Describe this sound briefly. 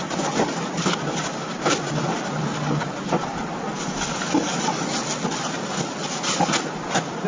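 Scattered light knocks and thumps of cardboard boxes and plastic storage bins being handled and stacked.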